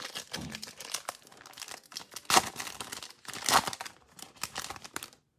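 Foil trading-card pack being torn open and crinkled by hand, with two louder rips about two and a half and three and a half seconds in.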